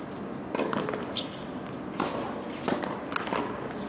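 Tennis ball hit by rackets and bouncing on a hard court during a doubles rally: a handful of sharp pops a second or so apart, the loudest about two and a half seconds in.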